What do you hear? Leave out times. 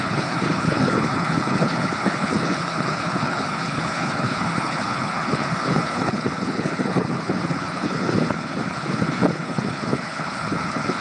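Ropa Bunkermaus maize transfer loader running under load: its diesel engine and conveyors work steadily with a constant high whine over a heavy rumble while chopped maize is fed through.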